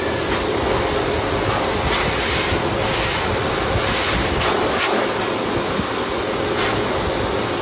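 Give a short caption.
Pet hair dryer blowing a steady hiss of air over a cat's freshly trimmed coat, with repeated short scratchy strokes of a brush through the fur.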